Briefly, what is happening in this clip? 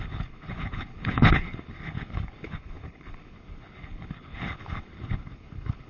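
Rubbing, handling and wind noise on a body-worn action camera's microphone as the wearer moves along, with a few sharp knocks.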